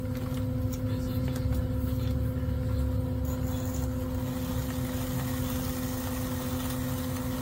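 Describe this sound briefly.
Electric pottery wheel motor humming steadily as the wheel spins.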